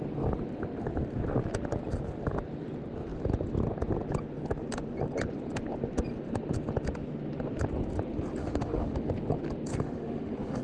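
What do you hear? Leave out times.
Muffled underwater scraping and crackling from a GoPro taped to a magnet fishing magnet as it is dragged along the riverbed, heard through the camera's waterproof case. Dense sharp clicks run over a steady dull rumble.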